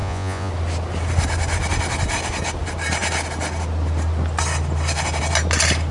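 A utensil scraping and pushing a biscuit across a frying pan, with a few sharp clicks near the end, over a steady low hum.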